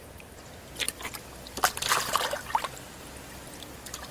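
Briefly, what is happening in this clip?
Shallow muddy water splashing and sloshing in irregular bursts as hands grope through it and grab fish.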